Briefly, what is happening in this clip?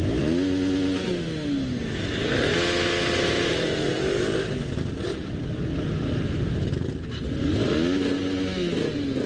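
Several motorcycle engines running at low speed in a slow-moving group, with a steady mixed engine rumble.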